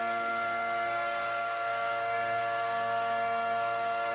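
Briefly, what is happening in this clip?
Outdoor tornado warning siren sounding the tornado alert at close range.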